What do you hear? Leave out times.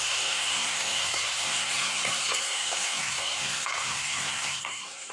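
Cooked mutton and gravy sizzling loudly as it hits hot coconut oil with fried shallots and curry leaves in a pan, with a few sharp clicks.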